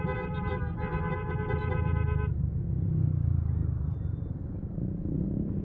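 A vehicle horn sounding in two long blasts with a short break about half a second in, stopping a little before halfway. Beneath it runs the steady low rumble of the riding motorcycle's engine and road noise, swelling slightly just after the horn stops.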